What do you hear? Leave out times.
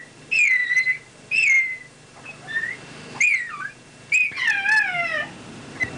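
Caucasian shepherd dog whining.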